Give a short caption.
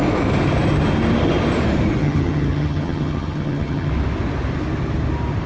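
Diesel city buses running with road traffic.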